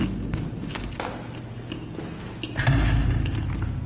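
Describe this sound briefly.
Close-miked eating: chewing and biting.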